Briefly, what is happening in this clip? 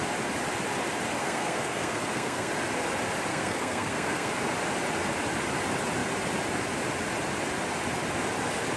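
Steady rush of water spraying inside a stainless-steel washing machine for 5-gallon water bottles, running without a break.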